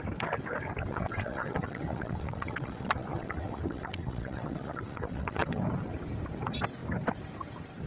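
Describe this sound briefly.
Wind buffeting the microphone of a moving motorcycle, with the engine and road noise running underneath in uneven gusts.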